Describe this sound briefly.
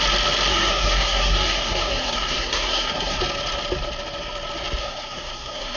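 Mini bike's small engine running steadily as it is ridden, its note holding fairly level.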